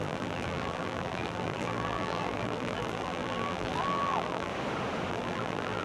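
Steady rushing background noise, with faint short bird call notes scattered through it and one clearer arched whistled note about four seconds in.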